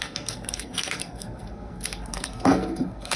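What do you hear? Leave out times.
Small plastic bags of diamond-painting drills crinkling and tearing open.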